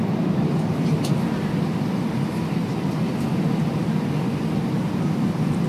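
Steady cabin noise inside a jet airliner on final approach: the engines and rushing air make an even, low-pitched drone.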